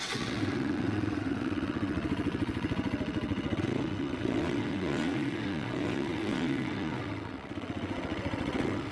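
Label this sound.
motorcycle engine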